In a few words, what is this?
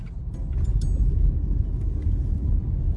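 car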